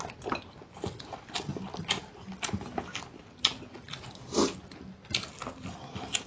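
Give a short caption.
A man biting and chewing chicken leg pieces and rice: many short, irregular mouth clicks and crunches.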